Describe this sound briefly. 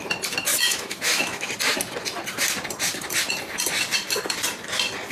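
Eating at the table: chopsticks clicking against porcelain bowls and plates, with noodles and broth slurped from a bowl held to the mouth. Many light clicks.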